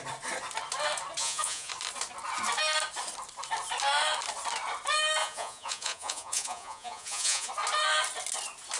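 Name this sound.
chicken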